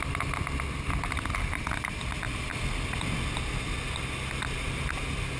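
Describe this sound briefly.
Wind buffeting and crackling on a motorcycle-mounted camera's microphone during a ride, with louder gusts several times, over the low, steady hum of the motorcycle's engine.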